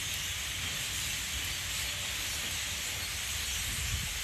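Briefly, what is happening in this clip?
Massed chatter of a huge flock of blackbirds in the trees, so dense that it blends into a continuous hiss, with a handful of sharper single calls or clicks standing out. A steady low rumble runs underneath.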